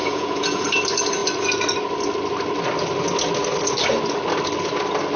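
Water running from a kitchen tap into a glass plate, then a single sharp knock near the end.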